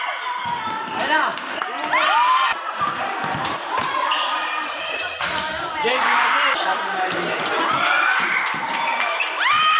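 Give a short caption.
Sounds of a basketball game in progress: a basketball bouncing on the court as it is dribbled, with young players and courtside spectators shouting.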